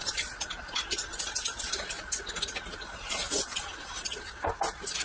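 Close-up eating sounds: chewing and wet mouth smacks, with scattered soft clicks and a couple of sharper clicks near the end.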